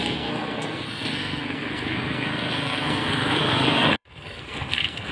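Vehicle engine and road traffic noise, growing louder for about four seconds, then cut off abruptly by a moment of silence before it resumes.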